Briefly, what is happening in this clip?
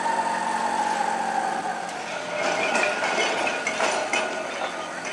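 Blackpool boat tram 233 rolling slowly over curved street track.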